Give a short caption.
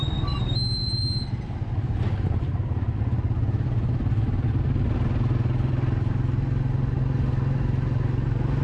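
Motorcycle engine of a motorcycle-and-sidecar tricycle running steadily under way, with road noise.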